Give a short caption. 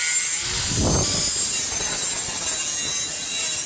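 Angle grinder with a thin cut-off disc cutting through rusty plough-disc steel.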